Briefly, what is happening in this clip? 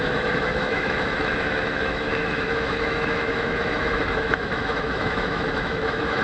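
Kawasaki ER-6n's parallel-twin engine running at riding revs, its pitch rising and falling gently with the throttle, over steady wind noise on the helmet-mounted microphone.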